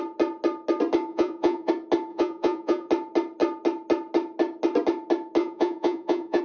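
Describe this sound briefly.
Solo multi-percussion setup of congas and drums played with sticks.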